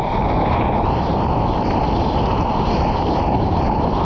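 Ocean whitewater and wind rushing over a board-level action camera while surfing, a steady, muffled roar with a brief dip in level right at the start.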